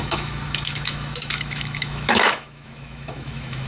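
Metal tools handled against a wired-together McCulloch chainsaw centrifugal clutch clamped in a vise: scattered light metallic clicks and clinks from vise-grip locking pliers and the clutch's springs and shoes. There is one louder clatter about two and a half seconds in, over a low steady hum that stops soon after it.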